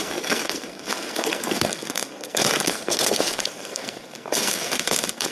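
Footsteps crunching and rustling through dry leaf litter and sticks on a forest floor, coming in three bursts of crackling.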